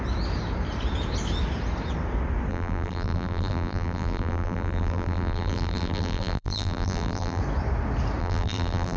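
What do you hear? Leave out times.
Small birds chirping, many short calls scattered throughout, over a steady low outdoor rumble.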